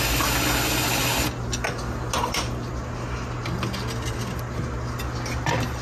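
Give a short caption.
Power drill unscrewing the build-plate screws of a 3D printer.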